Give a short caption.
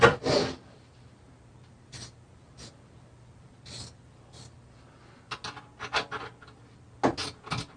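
Wrench working on the motorcycle's exhaust mounting bolts.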